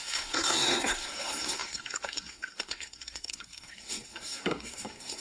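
Wine being poured into a glass, with a louder splash about a second in, then trickling and scattered small clicks.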